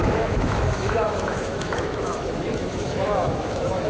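Scattered voices calling out in a large arena hall, with a dull thump about half a second in and several sharp knocks.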